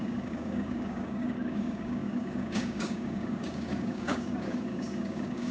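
Scania N113CRB bus's rear-mounted six-cylinder engine running with a steady low drone, heard inside the passenger cabin. A few short clicks and rattles come through around the middle.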